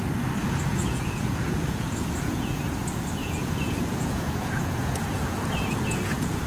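Horse trotting on sand arena footing: soft hoofbeats under a steady low rumble, with short high chirps every second or two.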